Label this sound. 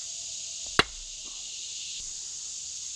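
batoning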